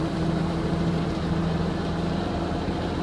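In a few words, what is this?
truck engine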